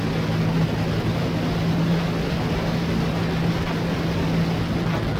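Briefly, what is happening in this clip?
Motorcycle riding at road speed.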